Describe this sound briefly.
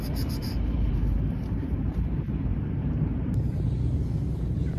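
Steady low outdoor rumble with no distinct events, the kind made by distant traffic or wind on the microphone.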